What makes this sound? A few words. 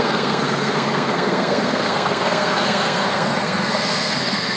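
helicopter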